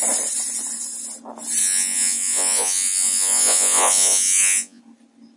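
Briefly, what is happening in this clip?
Air hissing out of a rubber balloon snipped open with scissors, in two long bursts.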